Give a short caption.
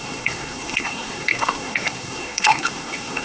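Wind-blown grass stems picked up through contact microphones: a soft low rumble with scattered sharp ticks and crackles and a few brief squeaky chirps as the stems rub and knock.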